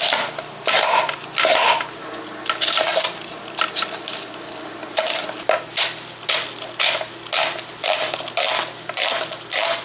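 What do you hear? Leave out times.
Chef's knife chopping vegetables on a plastic cutting board.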